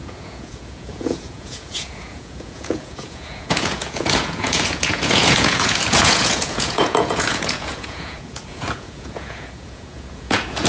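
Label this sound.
plastic toys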